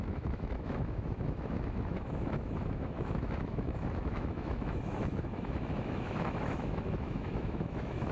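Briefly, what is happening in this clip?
Loud, steady wind buffeting a microphone held out of a moving passenger train's window, over the rumble of the train running on the rails.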